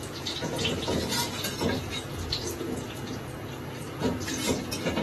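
Melted desi ghee poured spoonful by spoonful from a steel ladle into a cooking pot, dripping and splashing, with light clinks as the spoon dips into the steel container and touches the pot.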